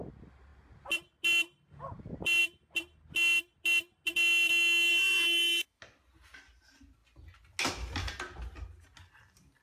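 A horn sounding in six short toots, then one long blast of about a second and a half that cuts off suddenly. A loud thump with a noisy rustle follows near the end.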